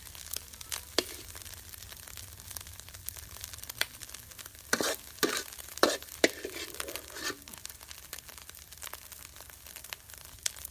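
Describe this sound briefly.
Pumpkin and egg stir-fry sizzling in a wok while a metal spatula scrapes and taps against the pan.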